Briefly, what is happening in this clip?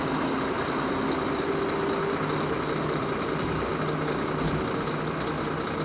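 Scania P400 fire engine's diesel engine idling steadily in the station doorway.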